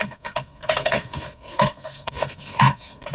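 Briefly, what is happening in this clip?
Computer keyboard keys tapped in quick, irregular runs.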